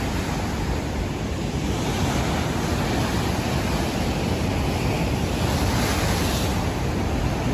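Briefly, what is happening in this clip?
Heavy ocean surf breaking and churning over coastal rocks: a steady rush of white water.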